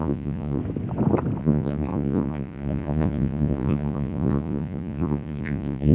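Gravel bike's tyres crunching over a rough, loose gravel road, with the bike rattling over the bumps and some wind on the microphone; the rattle gets louder about six seconds in.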